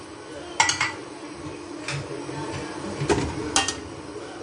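About half a dozen separate clinks and knocks of kitchenware against an aluminium cooking pot as whole onion and garlic are put into the spiced water.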